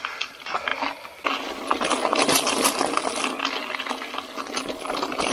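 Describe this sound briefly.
Mountain bike tyres crunching over loose gravel, with the bike rattling.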